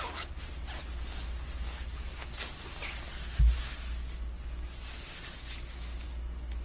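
Rustling of a quilted Patagonia jacket as it is lifted from the box and unfolded, the fabric and zipper swishing. A single dull bump comes about halfway.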